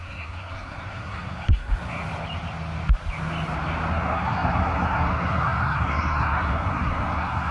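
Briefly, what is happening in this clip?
Car driving slowly along a road, heard from inside.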